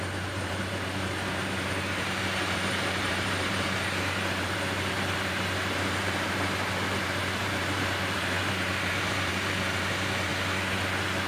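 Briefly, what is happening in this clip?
Steady drone of a small turboprop plane in cruise, heard inside the cabin: a constant low engine and propeller hum under a broad rush of airflow.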